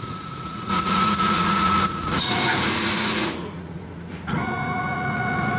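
Tormach PCNC 1100 CNC mill drilling holes in an aluminum block. The cutting noise swells in two stretches, drops off about three seconds in as the drill withdraws, and from about a second later the spindle keeps up a steady whine of several tones.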